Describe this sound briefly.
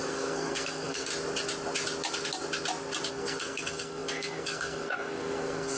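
Thin steel sheet clanking and rattling as it is rolled into a muffler shell on a slip roll, in sharp irregular clanks over a low steady hum.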